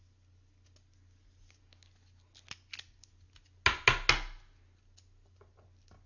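Clear plastic card sleeve and rigid toploader handled while a trading card is slid in. There are a few light clicks, then a short loud burst of crackle and clatter about three and a half seconds in, then faint ticks.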